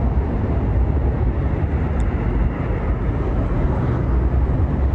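Wind buffeting the microphone, a loud, steady, low rumbling noise with no pitch to it.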